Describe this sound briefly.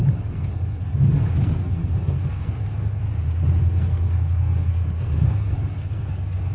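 Steady low drone of a car's engine and tyres heard from inside the cabin while driving slowly on wet pavement.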